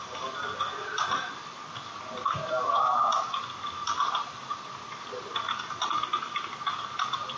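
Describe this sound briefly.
Computer keyboard keys clicking irregularly as text is typed, quiet, over a faint steady high whine.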